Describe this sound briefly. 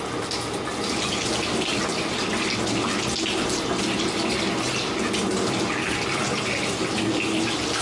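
Kitchen tap water running while ceramic dishes are washed up, with frequent light clinks and knocks of the tableware being handled and set down.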